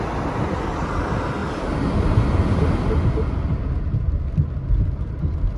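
Car tyres hissing on a rain-soaked road over a low rumble, heard from inside the moving car in heavy rain; the high hiss dies down about three and a half seconds in.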